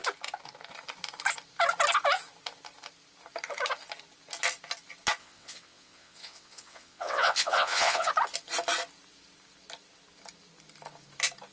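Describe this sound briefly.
Small screws being turned in by hand with a screwdriver, giving irregular short squeaks and clicks.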